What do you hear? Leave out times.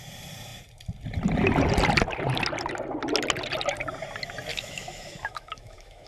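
Scuba diver breathing through a regulator underwater.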